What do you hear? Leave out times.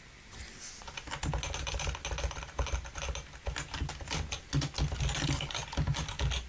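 Typing on a computer keyboard.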